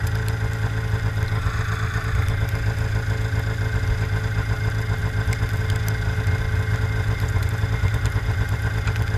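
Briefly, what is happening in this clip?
Arctic Cat ZR 500 snowmobile's two-stroke engine idling steadily with the sled standing still.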